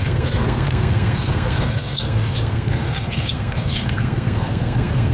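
A monkey giving short, high squeaks, several in quick succession, over a steady low hum.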